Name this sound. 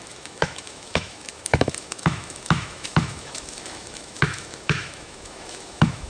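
chopping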